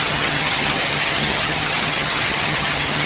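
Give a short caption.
Steady rain falling on forest foliage, an even hiss with a few louder single drops.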